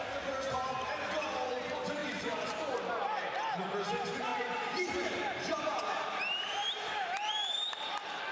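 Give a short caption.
Handball being bounced on an indoor court.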